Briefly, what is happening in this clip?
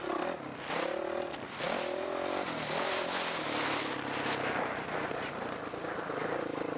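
Dirt bike engine being ridden hard, its pitch rising and falling again and again with the throttle and gear changes. Bursts of wind rush over the microphone as the bike picks up speed.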